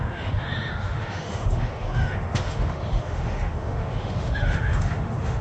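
Short, high, whining animal calls that rise and fall in pitch, repeated irregularly over a steady low rumble, with one sharp click near the middle.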